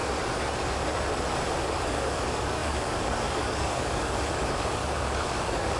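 Small airplane's engine and propeller noise heard from inside the cockpit: a steady, loud drone with a deep low hum underneath.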